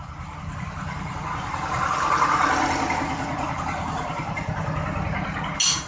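A steady engine hum that swells and fades over a couple of seconds in the middle, like a passing vehicle, and a single sharp click near the end.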